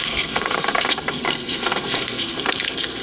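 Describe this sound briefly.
Handling noise from a handheld camera being carried: irregular light clicks and rustles.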